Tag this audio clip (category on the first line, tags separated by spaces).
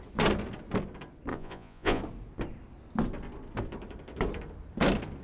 Sound effects > Human sounds and actions
Early-morning Occitanie Albi Tarn NT5 FR-AV2 France Single-mic-mono walking metal Saturday Wind-cover walk handheld 2025 Outdoor Early 81000 footsteps urbain hand-held Rode WS8 Tascam Mono morning City